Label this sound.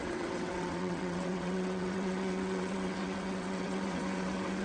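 blender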